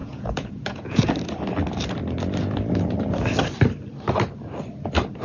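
Scissors snipping at plastic ties and packaging on a cardboard toy box, with crinkling and rustling and scattered sharp clicks; a denser crackling stretch comes midway.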